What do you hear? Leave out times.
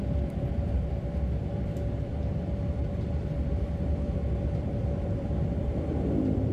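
Turboprop engine and propeller noise of a de Havilland Canada Dash 8-100, heard inside the cabin while the aircraft taxis after landing.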